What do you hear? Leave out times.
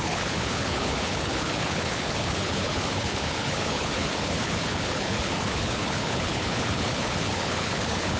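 Large mountain waterfall: a steady, unbroken rush of falling water.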